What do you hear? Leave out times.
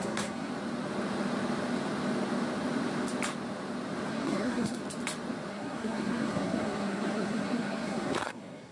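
Steady machine hum of a running appliance, with a strong low tone, overlaid by a few light clicks and taps.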